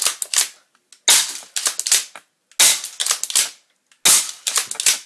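Bison C501A airsoft pump-action shotgun fired four times, about one and a half seconds apart, each sharp snap followed by a short rattle of clicks.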